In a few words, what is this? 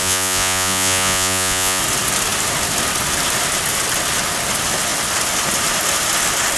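rain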